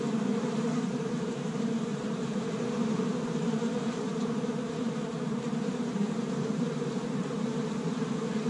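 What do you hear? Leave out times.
Many honey bees buzzing in a steady, overlapping hum as they fly in and out of the hive entrance of a busy colony.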